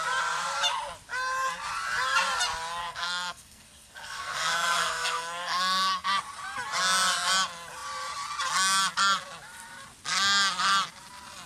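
A flock of white domestic geese honking repeatedly, with many overlapping calls and a short lull about three and a half seconds in.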